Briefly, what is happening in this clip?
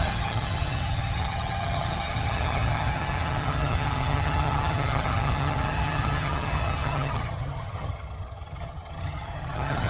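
Kubota tractor's diesel engine working under load as it pushes dirt with its front blade, with a higher whine riding on the engine note.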